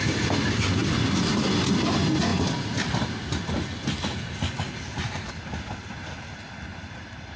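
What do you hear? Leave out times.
Passenger train passing close by, its wheels rumbling and clicking over the rail joints.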